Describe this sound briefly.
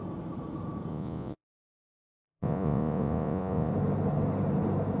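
An electric train approaches with a steady rumble and faint held whines.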